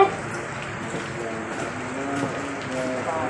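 A man shouts one short, loud drill command just after the start. Fainter voices follow over steady background noise.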